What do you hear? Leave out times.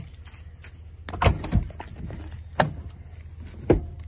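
Scattered clicks and clunks from a locked pickup truck's door.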